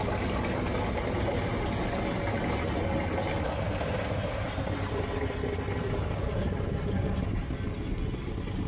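Water pouring steadily from a pipe into a 20-litre plastic water jar as it fills by gravity feed. The sound grows duller about three and a half seconds in.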